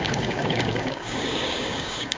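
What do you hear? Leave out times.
Scuba diver breathing through a regulator, heard underwater.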